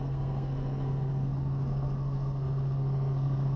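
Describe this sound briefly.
Light helicopter in flight, heard from inside the cabin: the steady, loud drone of engine and rotors, with a strong low hum that never lets up.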